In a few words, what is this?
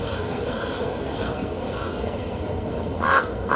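bird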